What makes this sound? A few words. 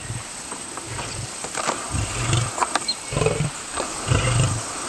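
lion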